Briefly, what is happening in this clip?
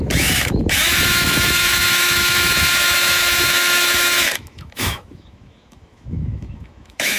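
Electric drill boring holes into a broken statue for steel reinforcing pins.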